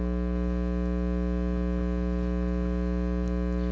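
Steady electrical mains hum: a low, unchanging buzz with a ladder of evenly spaced overtones.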